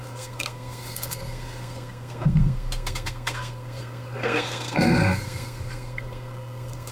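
A clear plastic card sleeve crinkling and scraping as a trading card is slid into it by hand, with faint scattered clicks and two soft bumps, about 2.3 and 5 seconds in.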